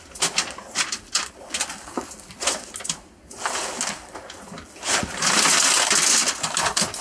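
Foil-faced insulation sheet rustling and crinkling as it is handled and pressed against a log wall, with scattered sharp clicks. It is loudest at the very start and again from about halfway through.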